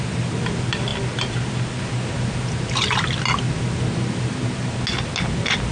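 Liquor poured from a bottle into a glass tumbler: a short splash of liquid about two and a half seconds in, a few light ticks and drips, and a sharper knock near the end. A steady low hum runs underneath.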